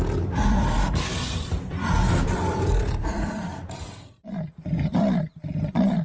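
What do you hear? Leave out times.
Leopard and dog fighting: loud snarling and growling.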